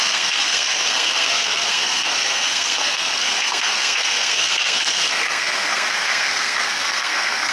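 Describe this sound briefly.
Small hail pelting a concrete patio.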